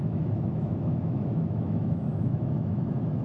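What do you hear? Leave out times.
Steady cabin noise of a jet airliner in cruise, heard inside the cabin by a window seat: a constant low drone of engines and rushing air.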